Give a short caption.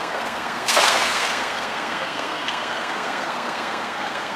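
River water flowing and rippling steadily around a wading fisherman's legs. Several short splashes come through as a cast net is dragged through the shallows and hauled in by hand.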